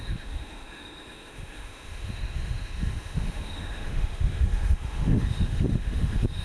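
Electric Traxxas Summit RC monster truck driving on asphalt, with a steady high whine and an uneven low rumble that grows louder from about two seconds in.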